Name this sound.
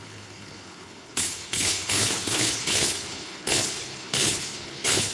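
aircraft engine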